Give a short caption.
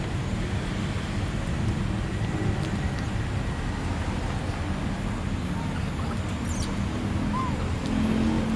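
Steady low outdoor background rumble.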